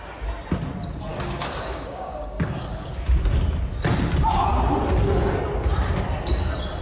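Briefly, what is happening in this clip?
Volleyball rally in a large gym: a string of ball hits and bounces on the wooden floor, ringing in the hall, with players calling and shouting to each other several times.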